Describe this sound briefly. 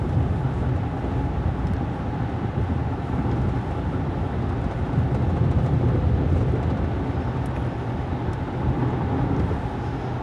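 Steady road noise inside a moving car's cabin at highway speed: tyres and engine running evenly.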